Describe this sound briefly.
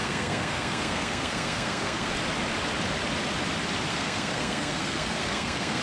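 Mountain creek rushing over rocks and small cascades, a steady loud rush of water.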